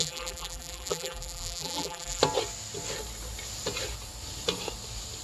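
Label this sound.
spatula and wok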